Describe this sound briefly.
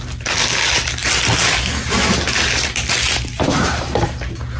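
Cardboard trading-card box being torn open and its foil-wrapped card packs pulled out and handled: irregular crinkling, rustling and tearing.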